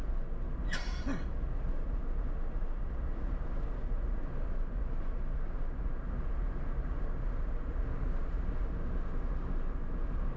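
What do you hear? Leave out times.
Steady low road and engine rumble inside a Suzuki Alto's cabin at highway speed.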